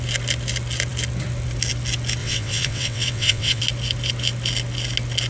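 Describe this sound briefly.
Monarch caterpillar chewing a milkweed leaf.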